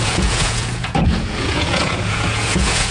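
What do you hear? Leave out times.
Used wood-shavings bedding being scraped out of a chicken coop and pouring into a metal wheelbarrow: a dense, crackly rustling.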